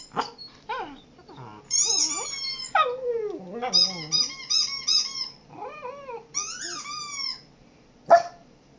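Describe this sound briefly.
A series of high-pitched dog whimpers and yelps: short squealing cries, each falling in pitch.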